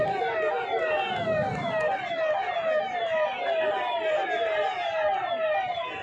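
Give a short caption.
Emergency vehicle siren sounding a fast yelp.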